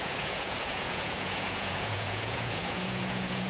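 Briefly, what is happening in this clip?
Steady rain falling and pattering on surfaces.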